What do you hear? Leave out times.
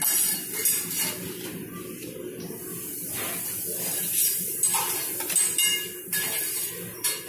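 Stainless steel tongs clinking and scraping against a metal steam-table pan as chunks of raw beef are picked up: many short, sharp clicks over a steady background hum.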